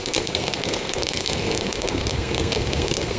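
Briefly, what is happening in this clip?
Campfire of dry twigs and brush crackling.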